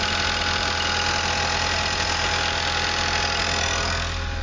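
2018 Ford Fusion's engine idling steadily, heard close up from the open engine bay, running on its newly fitted battery. The sound thins a little near the end as the microphone moves away from the bay.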